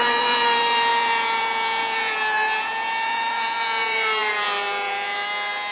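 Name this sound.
electric planer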